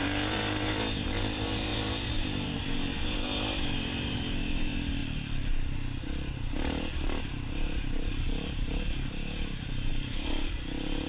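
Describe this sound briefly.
Honda CRF250F dirt bike's air-cooled single-cylinder four-stroke engine, ridden hard on a race trail, its revs rising and falling with the throttle. One sharp knock comes late on.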